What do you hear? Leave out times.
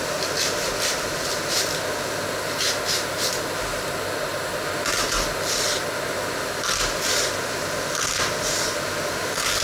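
Small kitchen knife slicing and chopping peeled hard-boiled eggs on a wooden board: irregular light taps and scrapes of the blade.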